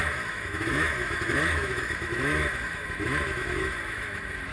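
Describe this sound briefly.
Snowmobile engine idling.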